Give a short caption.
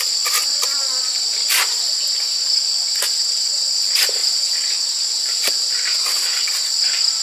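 A steady, high-pitched chorus of insects calling, under frequent short scrapes and taps of a steel trowel working mortar and setting concrete blocks.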